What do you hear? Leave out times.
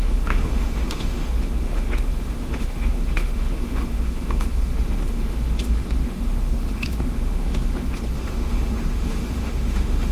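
A person chewing a mouthful of oven-baked Cinnamon Toast Crunch Bites, a pastry with a crunchy cinnamon-sugar crust, close to the microphone. Small, irregular crunches and mouth clicks run all through it.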